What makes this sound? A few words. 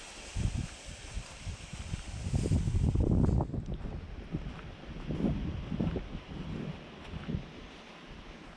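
wind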